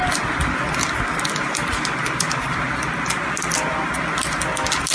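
Clear plastic packaging bag crinkling and crackling in irregular small bursts as fingers handle it and pull it open, with one sharp, louder crackle near the end.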